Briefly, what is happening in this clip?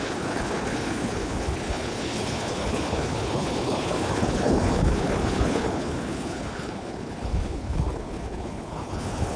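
Ocean waves breaking on a beach.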